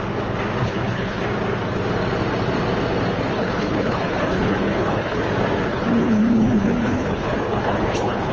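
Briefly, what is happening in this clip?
Volvo three-axle tipper truck's diesel engine running steadily as the truck drives up and past.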